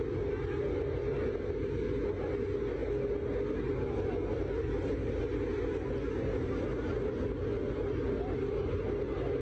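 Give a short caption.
An engine running steadily.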